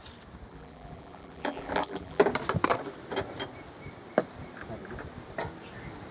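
Small glass and metal clinks and clicks as medicine vials and metal dart-syringe parts are handled and knocked together. A quick run of them comes a couple of seconds in, followed by a few single clicks.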